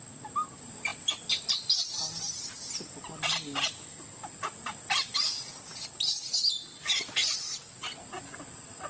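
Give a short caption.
Birds chirping in several spells of quick, very high notes, with a few short rising calls between them, over a steady faint high-pitched tone.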